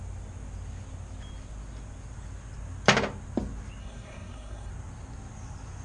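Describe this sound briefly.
Small metal fishing-reel parts being handled and fitted back together during reassembly of an old Daiwa reel.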